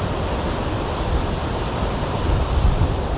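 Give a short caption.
Shallow river rushing steadily over a cobble bed, with gusts of wind rumbling on the microphone.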